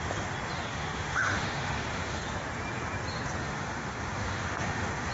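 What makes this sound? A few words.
bird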